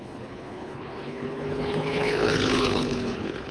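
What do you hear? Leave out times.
Race car engines running at speed around an oval track.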